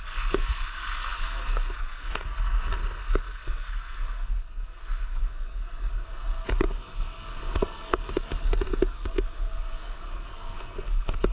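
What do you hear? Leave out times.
Wind buffeting the microphone of a skier moving downhill, with the hiss and scrape of skis on packed snow and frequent short scraping clicks.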